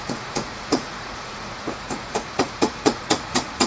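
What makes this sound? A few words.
chipping hammer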